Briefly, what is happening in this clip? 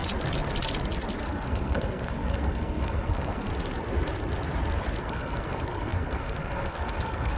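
Bicycle ridden along a paved path, heard from a handlebar-mounted camera: steady rolling and riding noise with a faint steady tone, and a few sharp clicks.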